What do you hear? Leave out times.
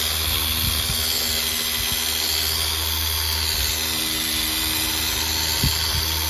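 Mini cordless polisher running with a small foam pad on a gloss-black wing mirror cover.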